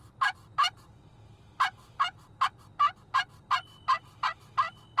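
Turkey friction pot call worked with a carbon-fiber striker, giving a series of sharp yelps: three quick notes, a short pause, then a steady run of about ten more.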